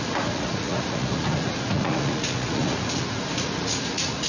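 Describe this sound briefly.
Scarlet macaw working at the hinged plastic lid of a pet-food bin with its beak: a few plastic knocks.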